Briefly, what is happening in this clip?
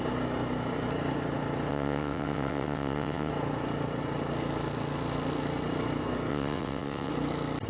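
ATV engine running steadily under way, heard from on board the quad. Its drone steps up and down in pitch several times as the speed changes.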